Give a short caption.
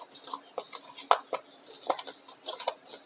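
Metal fork scraping and tapping against the inside of a small plastic cup while stirring a thick paste of sawdust and wood glue.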